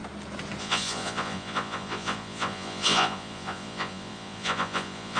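Scattered sharp clicks and knocks, with one louder knock a little past the middle, as the coolant overflow tube is worked loose from the radiator fan assembly by hand.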